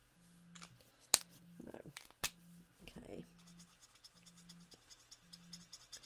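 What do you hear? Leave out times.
A nearly dry Stampin' Blends alcohol marker rubbed over cardstock in quick strokes, making a faint scratchy sound that shows the marker is running out of ink.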